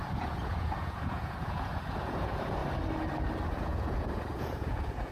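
1983 GMC 6500 grain truck's gasoline engine running low and steady as the truck rolls past, with its tyres on gravel.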